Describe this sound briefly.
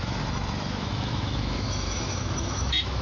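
Busy city street traffic.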